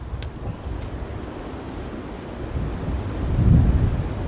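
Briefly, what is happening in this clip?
Rustling and handling noise from setting up a tarp.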